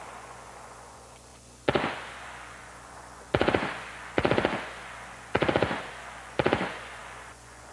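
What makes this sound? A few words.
submachine gun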